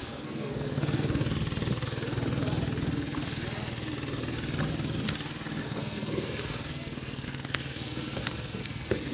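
A boat engine running steadily, a low drone, with a few light knocks scattered through it.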